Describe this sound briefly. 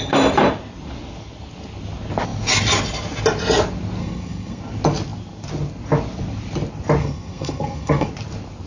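A metal ladle clinking and scraping against a metal kadai as a crab curry is stirred.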